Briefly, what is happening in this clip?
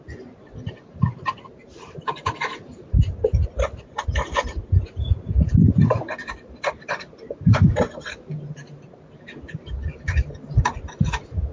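Pens scratching on paper as people write, in short irregular strokes, with scattered clicks and a few low bumps against the desk.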